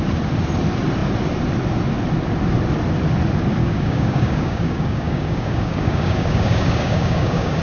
Oileán Chléire, Cape Clear Island, beach on north side. - Sizeable swell and wind with the odd bird passing
Recorded with Zoom H4 and Rycote windshield. There was a sizeable swell pounding the rocks in the distance and the closer lapping of the waves in the sheltered bay nearby.